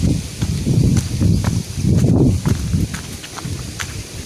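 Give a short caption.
Footsteps on a dry dirt hiking trail, walking downhill, with irregular low rumbling gusts on the microphone.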